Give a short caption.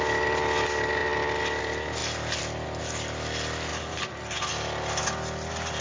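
Backpack brush cutter engine running at high throttle with a steady high note.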